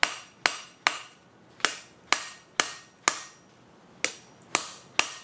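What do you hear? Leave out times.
Hand hammer forging a hot knife blade on a flat-topped block of mild steel used as an anvil.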